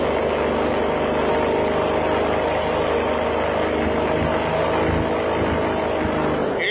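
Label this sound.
boat engine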